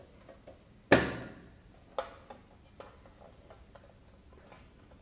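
The lid of a metal car-shaped pencil box clicks open with one sharp clack about half a second in, ringing out over half a second. A smaller click follows, then a few faint taps as the inner tray is handled.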